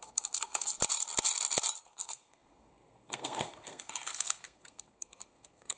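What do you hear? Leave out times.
Clicks and plastic rattles as toy engines are picked up and handled.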